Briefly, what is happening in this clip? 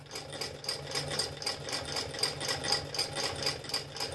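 Antique Vesta (L.O. Dietrich) hand-crank sewing machine stitching: a rapid, even clatter of the needle mechanism in two runs.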